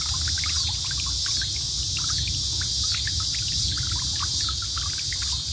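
An AISITIN solar-pump fountain jet splashing and trickling into a shallow bowl of water, with many small droplet splashes. A steady high insect chorus runs behind it.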